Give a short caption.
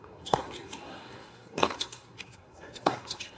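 Tennis rally on a hard court.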